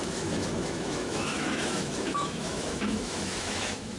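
Kone EcoDisc traction elevator car travelling up, heard from inside the cabin: a steady ride noise with a few light clicks and a short high blip partway through.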